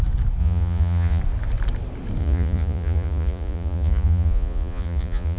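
Strong wind buffeting the microphone, a loud, uneven low rumble. A few faint clicks come from spinner lures being handled in a clear plastic tackle box.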